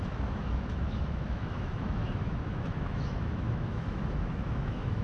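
Steady, gusty rumble of wind buffeting the camera microphone outdoors, loudest in the deep lows, with no separate events standing out.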